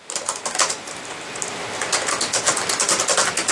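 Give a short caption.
Typing on a laptop keyboard.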